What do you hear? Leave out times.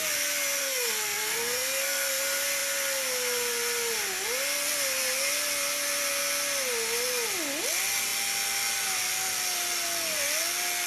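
A 5-inch air angle grinder with a 1 mm cut-off disc cutting through the steel shell of a refrigeration receiver tank.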